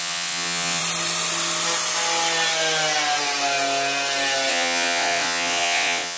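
Angle grinder with a cutting disc slicing into a sheet-metal bonnet panel: a steady motor whine that sags a little in pitch as the disc bites, cutting off about six seconds in.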